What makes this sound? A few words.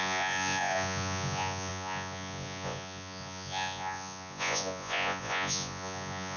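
rooster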